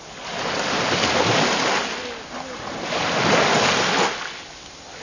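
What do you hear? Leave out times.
Sea waves washing in, the rush of water swelling and fading in several surges.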